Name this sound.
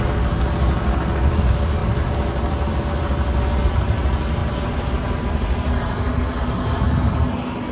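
helicopter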